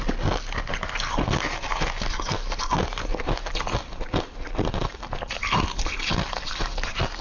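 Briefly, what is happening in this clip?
Crushed ice crunched between the teeth in quick, continuous bites and chews, with crackling as handfuls of ice are scooped from the bowl.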